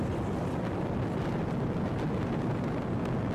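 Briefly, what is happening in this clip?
Steady, loud rumbling noise inside a car's cabin as it creeps through traffic: engine and road noise, with a wind-like rush on the microphone.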